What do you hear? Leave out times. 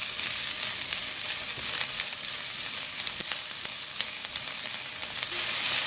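Diced onion and sliced garlic sizzling in hot olive oil in a frying pan, stirred with a spatula, with scattered short scrapes and taps from the spatula.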